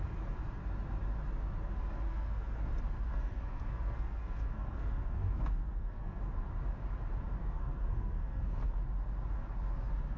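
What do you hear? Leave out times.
Steady low rumble of a car being driven, its tyres and engine running continuously with no sudden events. A faint steady high tone runs underneath.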